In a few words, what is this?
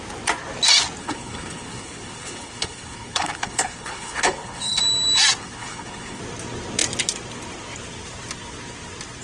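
cordless drill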